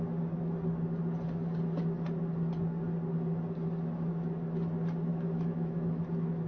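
A steady low hum, with a few faint ticks scattered through it.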